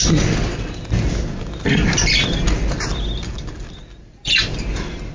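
A few faint budgerigar chirps, spaced a couple of seconds apart.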